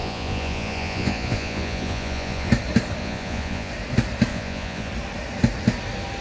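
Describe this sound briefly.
Passenger train running past close by: a steady rumble with a faint whine that builds as it nears.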